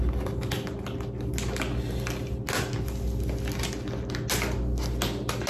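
A plastic bag of gingerbread pieces being slit open with a knife: scattered light crinkles and small clicks of plastic, with a few sharper clicks near the middle and toward the end.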